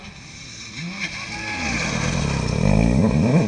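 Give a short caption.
Several World Rally Cars, including a Citroën DS3 WRC, power through a gravel hairpin one after another.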